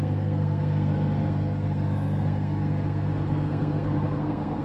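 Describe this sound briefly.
Candy front-loading washing machine in the main wash of its Rapid 14 programme.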